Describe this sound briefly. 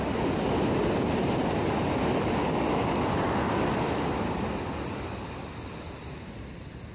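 Ocean surf on a sandy beach: a wave breaks and washes up the sand.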